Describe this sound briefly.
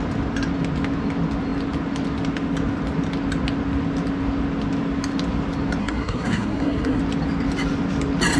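Steady rush of the flood-swollen Lahn pouring over a river weir, with a steady low hum underneath.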